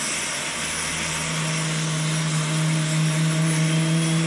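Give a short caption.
Blue Angels F/A-18 Hornet's GE F404 jet engines starting up: a steady turbine whine and hiss.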